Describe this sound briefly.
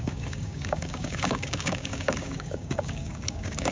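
Hands crumbling a block of dry red mud into a basin of water: repeated sharp cracks and snaps of the clay breaking, with crumbs and chunks splashing into the water. A steady low rumble runs underneath.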